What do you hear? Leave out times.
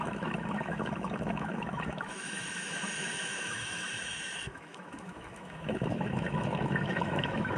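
Scuba diver breathing through a regulator underwater.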